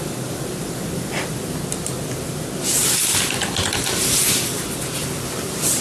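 Typing on a computer keyboard: a quick run of keystrokes about three seconds in and a single tap near the end, over a steady low hum.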